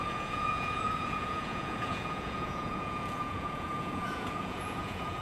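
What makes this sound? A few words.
train whistle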